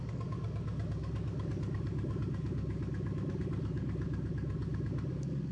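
Toyota 1UZ-FE four-litre V8 idling steadily, its note settling slightly lower near the end.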